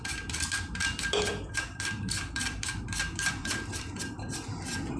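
A plastic nut being twisted by hand onto a threaded fitting on a toilet part, giving a quick run of small clicks, about four or five a second.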